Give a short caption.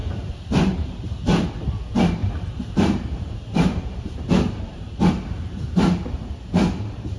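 Steam locomotive working slowly.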